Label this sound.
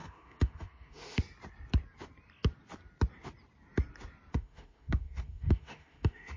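football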